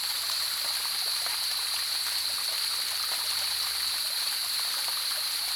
華龍巷, Yuchi Township, Nantou County - Cicadas and Flow sound
Small streams, Cicadas called, Flow sound, Birds called
Zoom H2n Saprial audio
Yuchi Township, 華龍巷43號, 14 July 2016